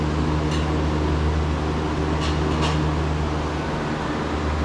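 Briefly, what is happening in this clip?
Steady low mechanical hum, like a fan or air-conditioning unit running.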